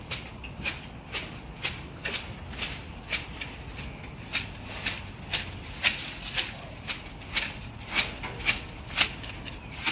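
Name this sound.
pruning shears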